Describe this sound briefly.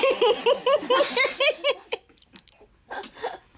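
Women laughing.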